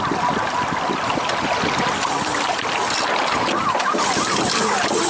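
Water rushing and splashing along the hull of a Beneteau First 20 sailboat under way, with wind on the microphone and a faint squeak repeating a few times a second. The splashing grows louder near the end.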